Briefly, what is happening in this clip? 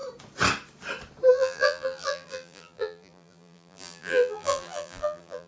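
A person laughing in short spells of quick repeated syllables.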